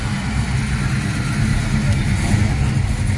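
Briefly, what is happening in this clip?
Car engine running with a low rumble that grows louder.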